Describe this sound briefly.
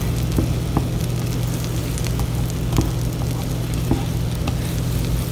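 Butter melting and sizzling in a nonstick frying pan, pushed around with a silicone spatula, with a few small taps and pops scattered through.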